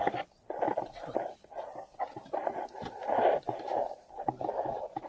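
Indistinct, unintelligible voices mixed with rustling and handling noise close to the microphone. Near the end this gives way to a faint steady low hum.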